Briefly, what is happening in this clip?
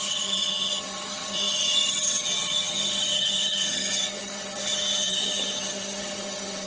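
Bandsaw running with a steady hum while its blade cuts a curve through a thick wooden slab; a higher whine swells and fades repeatedly as the blade works through the wood.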